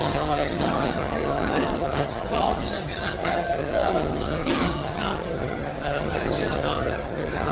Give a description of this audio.
India, Karnataka, Bangalore, Krishnarajendra-market